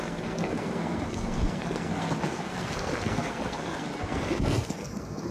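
Shallow creek water running steadily over a riffle, close by, with a brief louder splash about four and a half seconds in as an arm reaches into the water.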